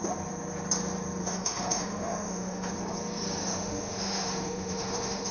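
Paddle feed mixer, driven by a 1.5 hp electric motor through a gearbox, running with a steady hum while its paddles churn a dry powdery mix with a continuous hiss. A few sharp clicks come about a half to one and a half seconds in.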